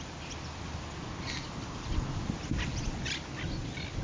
Soundscapes > Nature
countryside-day-breeze and birds 1
ambiance recorded in a farm near a route. Very few vehicles passing by.
ambiance, birds, breeze, countryside, sunny